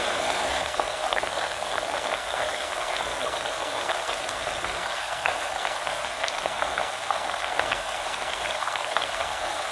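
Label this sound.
deep frying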